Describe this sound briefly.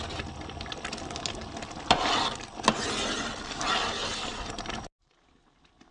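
Pomegranate juice boiling hard in a large steel pot, thick bubbles popping and spluttering.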